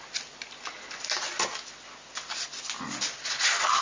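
Cardboard packaging and a nylon stuff sack rustling and scraping as the packed heat-reflective bivvy bag is slid out of its card sleeve, with a few sharp clicks, the loudest just before the end.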